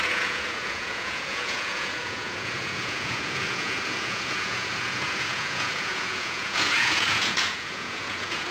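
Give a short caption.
Lego trains running over plastic track: a steady rattling whir of small train motors and wheels, broken by several louder clatters along the way.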